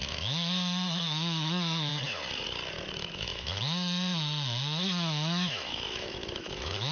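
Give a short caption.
Stihl chainsaw idling with a couple of short blips of the throttle.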